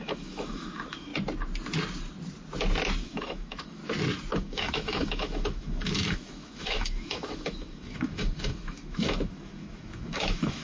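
Pliers tightening the nuts on boat battery terminals: irregular small metal clicks and clinks, a few a second.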